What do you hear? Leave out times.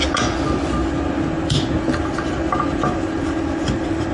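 A screwdriver working the base-plate screws of a Rochester 4GC carburetor, with a few faint, scattered metallic clicks and taps.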